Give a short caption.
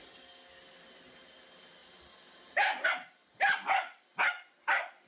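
Small dog barking at a running Roomba robot vacuum, in three bouts of quick, repeated barks. The robot vacuum's steady hum runs underneath between the bouts.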